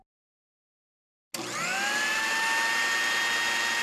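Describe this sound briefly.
A short click.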